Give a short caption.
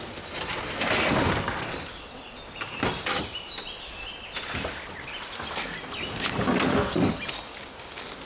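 An IBC tote, a plastic tank in a steel-mesh cage, being tipped and rolled over on grass.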